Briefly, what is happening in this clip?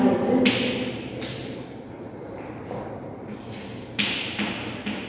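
Chalk writing on a chalkboard: irregular taps and short scratchy strokes with gaps between them, as letters are written one by one.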